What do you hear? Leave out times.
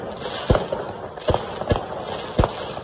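Fireworks bursting overhead.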